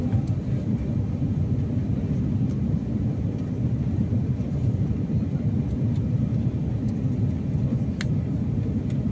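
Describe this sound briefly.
Steady low rumble inside the cabin of an Airbus A330-300 airliner on final approach.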